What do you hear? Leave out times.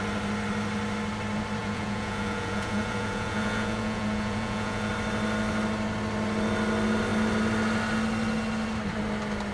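Open-cockpit race car's engine heard from the cockpit at track speed, holding steady notes that jump in pitch several times as the car shifts down from fifth to third gear. Wind and road noise run under it.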